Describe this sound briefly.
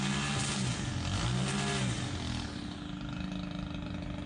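A small lawn-equipment engine running steadily.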